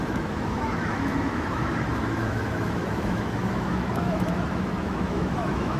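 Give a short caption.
Steady din of an indoor water park pool: water splashing and running, with indistinct voices of people playing in the pool, under a low constant hum.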